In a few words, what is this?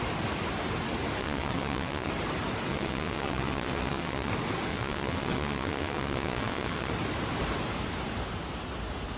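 stream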